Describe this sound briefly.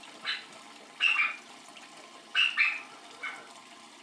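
Kitchen tap running steadily into a stainless steel sink, the stream splashing over hands being rinsed.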